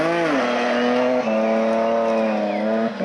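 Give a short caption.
BMW E30 rally car sliding through a hairpin.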